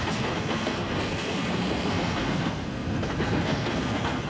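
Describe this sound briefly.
Freight train cars rolling past, a steady rumble with wheel clatter over the rail joints.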